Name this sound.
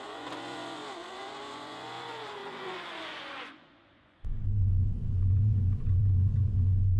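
car engine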